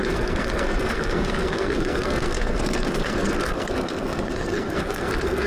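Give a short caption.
Electric drift trike riding along asphalt: a steady rolling rumble from its hard plastic-shelled rear wheels, with a scatter of small rattles and clicks.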